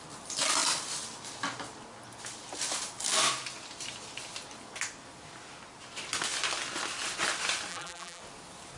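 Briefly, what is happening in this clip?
Plastic food packets crinkling and rustling in short bursts as toppings are shaken out of them onto a plate.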